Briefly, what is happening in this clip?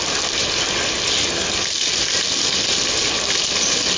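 Jet of water spraying onto an elephant's hide during its bath: a steady hiss, with a few brief louder swells of splashing.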